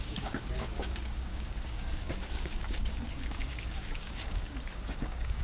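Thermit reaction burning at a rail-joint weld, with flames and molten steel at the crucible and mould: a steady sizzling crackle with many sharp pops.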